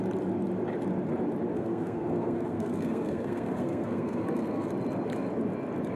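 Diesel locomotives of a westbound double-stack freight train running by, a loud steady engine rumble with a few held pitched tones; more tones join near the end.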